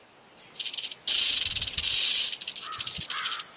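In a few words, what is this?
rattlesnake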